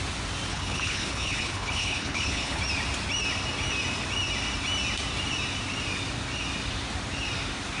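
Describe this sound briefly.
Outdoor city ambience: small birds chirping in rows of short, quick, high notes over a steady low hum of distant traffic.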